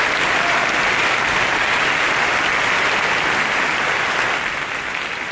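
Large audience applauding, a dense, even clapping that fades away over the last couple of seconds.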